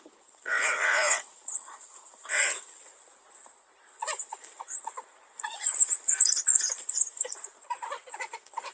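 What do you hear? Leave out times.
Gemsbok (oryx) bleating in distress as African wild dogs feed on it alive.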